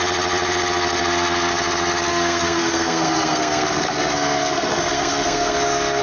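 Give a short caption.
Yamaha DT 50 MX prototype's small two-stroke engine running steadily on its first run after restoration, its pitch drifting slowly lower.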